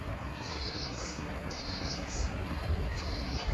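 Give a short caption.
Woodland birdsong.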